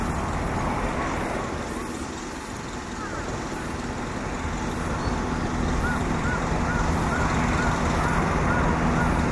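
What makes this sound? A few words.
traffic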